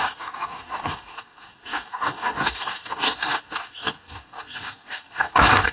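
A small bristle brush sweeping dust off the metal back frame and boards of an opened LED TV, in quick irregular scratchy strokes that are heaviest about five and a half seconds in.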